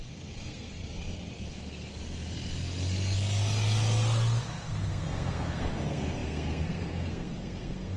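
A motorcycle passes close by, its engine hum and tyre noise building to a peak about three and a half seconds in and then dropping away, with other vehicle engines running steadily in the background.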